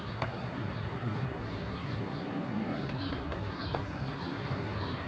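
Small birds chirping over and over in quick short calls, over a steady background hiss and hum. A single click about half a second in.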